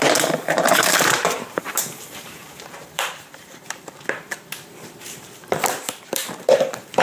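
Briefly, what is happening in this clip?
Empty plastic water bottle crackling and crunching as dogs bite and bat it about, in irregular bursts of sharp crackles and knocks.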